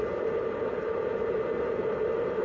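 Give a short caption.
Bluetti AC200MAX's external grid charger running while charging the power station, a steady hum that is incredibly loud.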